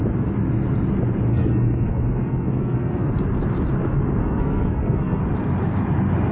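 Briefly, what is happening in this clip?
Boeing E-7 Wedgetail's twin CFM56 turbofans on the takeoff run and climb-out.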